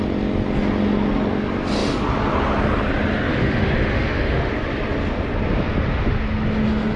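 Wind rushing over the microphone and tyre noise from an e-bike riding at about 26 km/h, with a low steady hum coming and going underneath.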